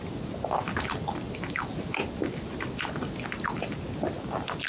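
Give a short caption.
Close-miked eating sounds of soft chocolate cream cake: wet chewing with frequent sharp mouth clicks and smacks, irregular throughout.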